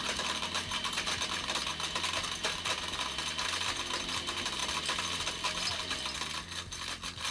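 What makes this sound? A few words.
blender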